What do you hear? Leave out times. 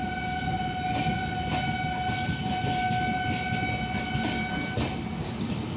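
Express train coaches rolling past, wheels clicking over rail joints. A train horn sounds three long blasts over the running noise.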